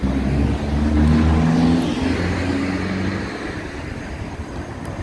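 A car drives past on the street with its engine rising in pitch as it accelerates. It is loudest about one and a half seconds in, then fades into the street's traffic noise.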